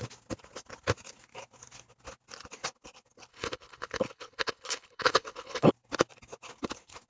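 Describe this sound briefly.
Serrated knife sawing through a car floor mat to cut a round hole: many short, irregular rasping strokes of blade against mat.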